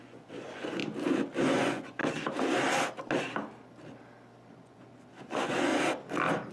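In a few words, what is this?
sanding block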